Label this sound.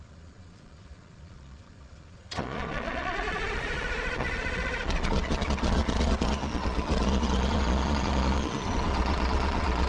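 diesel engine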